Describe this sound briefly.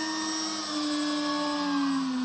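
Electric ducted fans of a radio-controlled Airbus A380 model whining while it taxis through a tight turn, one of the fans broken.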